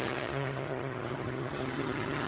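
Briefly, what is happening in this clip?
Monster truck's supercharged V8 engine revving hard during a freestyle run, its pitch climbing and dropping again and again as the driver works the throttle over the jumps.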